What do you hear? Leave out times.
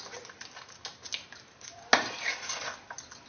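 A hand squishing and mixing thick, wet wheat-flour and jaggery batter in a steel bowl: irregular squelching with scattered sharper clicks.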